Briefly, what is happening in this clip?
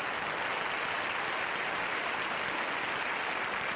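Studio audience applauding, one long steady round of clapping.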